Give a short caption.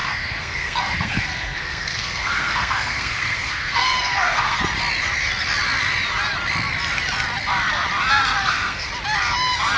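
Dense chorus of many waterbirds calling, with short calls overlapping continuously and no let-up.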